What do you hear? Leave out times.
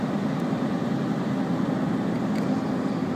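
Steady engine and road drone of a car driving, heard from inside the cabin.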